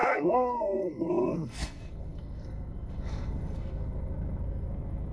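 Alaskan malamute giving a drawn-out, wavering 'talking' vocalisation for about a second and a half, its pitch rising and falling, then a brief noisy burst. A low steady rumble runs underneath.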